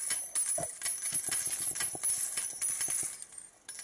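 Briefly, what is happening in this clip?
Underwater sound.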